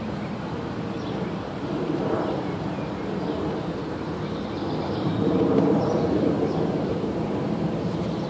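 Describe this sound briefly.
Outdoor background: a steady low rumble with faint, scattered bird chirps.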